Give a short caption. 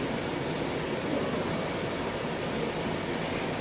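Steady background noise of running machinery in a workshop.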